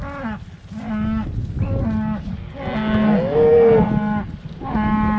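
Cattle mooing: a run of short calls about once a second, with one longer, louder call from about three seconds in.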